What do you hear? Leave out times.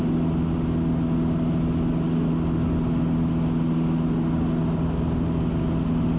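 Cessna 150's four-cylinder Continental O-200 engine and propeller in cruise flight, a loud, steady drone heard inside the cockpit.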